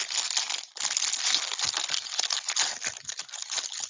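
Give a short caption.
Clear plastic wrapper crinkling as it is torn and peeled off a stack of baseball cards: a few sharp crackles.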